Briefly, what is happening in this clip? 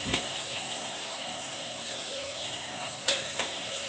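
Chicken pieces frying in hot oil with garlic-ginger paste in an aluminium karahi, a steady sizzling hiss.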